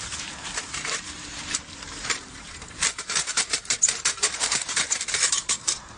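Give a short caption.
Camping gear being handled and packed on dry leaf litter.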